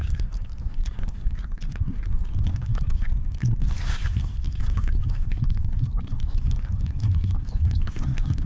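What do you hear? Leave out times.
Water flowing over a shallow flooded field, full of small splashes and slaps as a mass of fish thrash in it, over a heavy low rumble.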